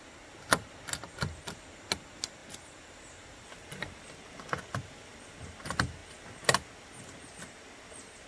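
Stainless steel latches and buckles on an iKamper Skycamp 3.0 Mini rooftop tent's hard shell being worked by hand: a string of sharp, irregular metal clicks and clacks, two of them louder than the rest.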